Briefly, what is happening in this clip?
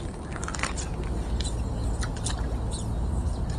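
Fishing reel being cranked during a lure retrieve, giving scattered light clicks and ticks over a steady low wind rumble.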